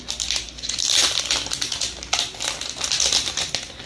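Thin plastic jewellery packet crinkling as it is handled and opened to take out a pendant, in irregular crackly spells about a second in and again through the middle.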